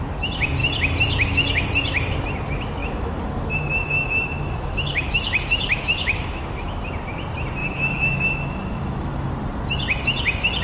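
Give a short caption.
A songbird singing over and over.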